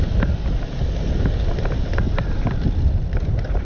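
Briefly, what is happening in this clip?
Wind buffeting the microphone of a camera on a road bike riding at speed: a loud, steady low rumble, with scattered small clicks.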